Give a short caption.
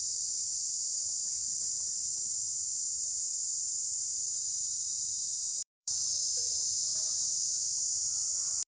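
Dense insect chorus.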